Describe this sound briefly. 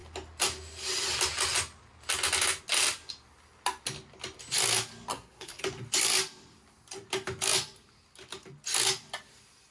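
Cordless impact wrench running on and off in short rattling bursts as it tightens the wheel nuts on a caravan wheel.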